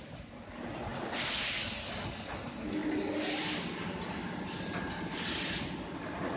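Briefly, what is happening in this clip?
Six-cavity PET stretch blow molding machine running.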